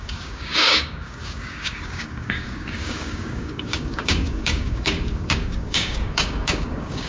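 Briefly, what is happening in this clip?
Hand tools clicking on metal engine parts.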